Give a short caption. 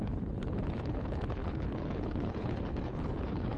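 Mariner 200 outboard motor driving a bass boat at speed.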